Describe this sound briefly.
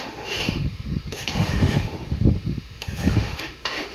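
Metal spoon stirring a sauce in a nonstick saucepan, scraping against the bottom and sides of the pan in repeated irregular strokes.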